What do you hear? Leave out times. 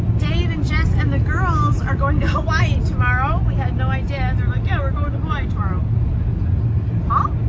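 Steady low rumble of car road and engine noise inside the cabin of a moving car, under a woman talking.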